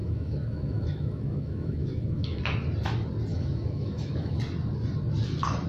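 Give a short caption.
Bicycle packaging and parts being handled.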